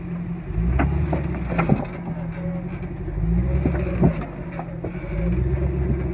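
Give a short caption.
Jeep Grand Cherokee engine revving up and dropping back in repeated bursts as it crawls over rocks, with scattered knocks and scrapes from the tyres and underside against the rock.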